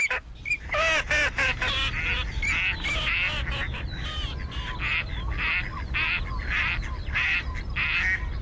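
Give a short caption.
A flock of waterfowl calling: many overlapping honks and quacks, one after another without a break.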